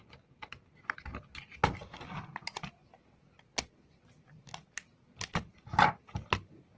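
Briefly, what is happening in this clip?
Irregular clicks, taps and short rustles of hands handling a plastic switchboard and its wiring, like the sound of typing.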